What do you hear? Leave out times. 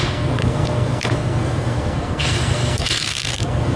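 Wrench and metal tool work: scattered sharp clicks and ratcheting over a steady low machinery hum.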